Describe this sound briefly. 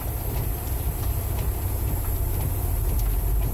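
A truck's engine running low and steady, heard from inside the cab in slow traffic, with heavy rain and the windshield wipers on the glass.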